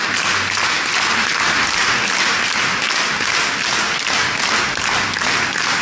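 Audience applauding, with the clapping fallen into unison: a steady rhythmic beat of about three claps a second over a wash of general applause.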